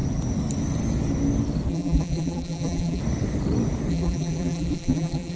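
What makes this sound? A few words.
monkey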